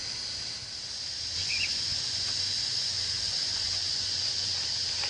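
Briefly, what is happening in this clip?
Steady high-pitched insect chorus.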